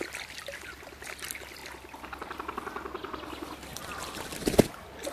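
Wetland night ambience: trickling water and scattered animal calls, with a stretch of rapid repeated calls in the middle. A single sharp thump about four and a half seconds in is the loudest sound.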